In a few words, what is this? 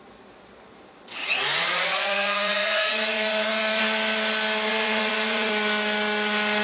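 orbital sander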